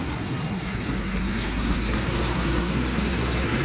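Road traffic passing close by: the engines and tyres of cars, trucks and motorcycles, with a low engine rumble growing louder about one and a half seconds in as vehicles come past.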